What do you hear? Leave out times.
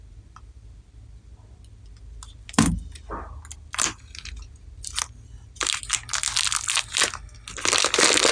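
Thin plastic piping bag crinkling and tearing as it is peeled off a lump of pink slime.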